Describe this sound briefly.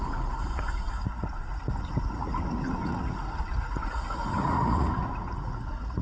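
Underwater sound of scuba breathing.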